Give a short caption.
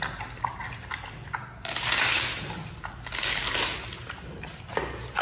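Giant panda biting and chewing a fresh bamboo shoot: a steady run of small crisp crunches, with louder crunching bites into the fibrous stalk several times.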